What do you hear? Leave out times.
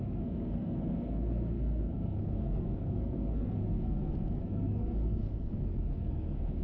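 Cabin noise of a double-decker bus as it pulls away from a stop and drives through city streets: a steady engine hum and rumble, with a few brief hisses.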